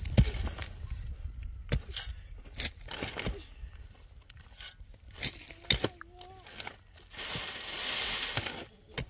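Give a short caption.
Soil shovelled onto a tilted wire-screen sieve.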